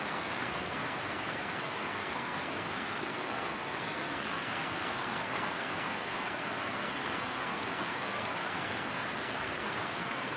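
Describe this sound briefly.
Fast-flowing mountain river rushing over rocks in a stone channel.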